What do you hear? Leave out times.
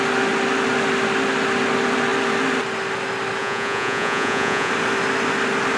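Cooling fan on a 12 V Peltier module's heatsink running steadily.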